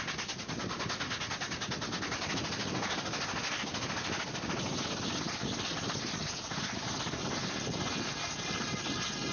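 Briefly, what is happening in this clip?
Passenger train running at speed, heard from an open carriage window: a steady rush of wheels on rail and wind.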